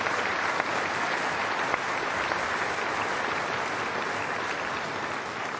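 Large audience applauding, a steady dense clapping that eases off near the end.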